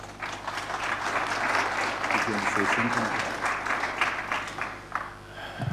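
Audience applauding, rising about half a second in and dying away shortly before the end.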